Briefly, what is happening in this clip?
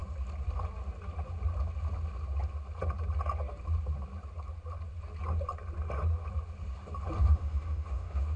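Water rushing past the bow of the Futura sailing trimaran under way, with a low, uneven wind rumble on the microphone and a few louder wave slaps.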